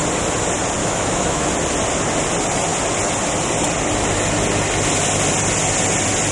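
Steady rushing hiss with a faint low hum under it, unchanging and without knocks or rhythm.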